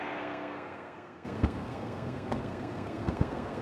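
A low steady hum inside a car. About one and a half seconds in, it cuts abruptly to louder outdoor traffic noise, with a sharp click and a few fainter clicks after it.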